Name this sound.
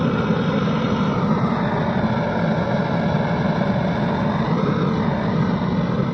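gas blowtorch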